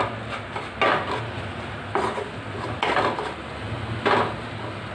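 Wooden spatula scraping and stirring cooked leafy greens in a non-stick frying pan, about five strokes roughly a second apart.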